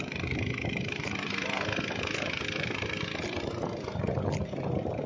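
Motorcycle engine running steadily as the bike is ridden along a road.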